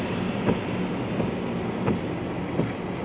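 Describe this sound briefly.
Car cabin noise while driving on a wet road: a steady engine and tyre rumble.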